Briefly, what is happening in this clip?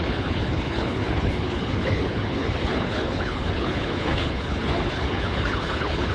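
Freight train wagons rolling past on the track, a steady loud rumble of steel wheels on rail.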